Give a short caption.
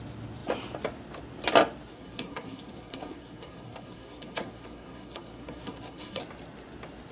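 Scattered metallic clinks, clicks and rubbing of a wrench working a small 10 mm nut deep in an engine bay.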